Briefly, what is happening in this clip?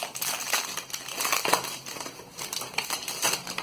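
Foil Pokémon TCG booster pack crinkling irregularly as it is torn open by hand, without scissors.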